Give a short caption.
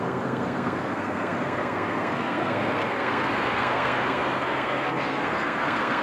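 Moving vehicle at road speed: a steady engine hum under a rush of noise.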